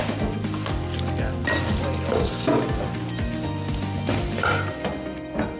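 Plastic packaging crinkling and rustling as plastic-wrapped wheelbarrow parts are handled, with a few sharp knocks as parts are lifted out and set down, the loudest about four and a half seconds in.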